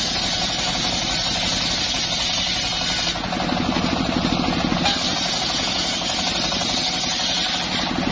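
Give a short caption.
Large sawmill circular saw running and ripping a log into planks.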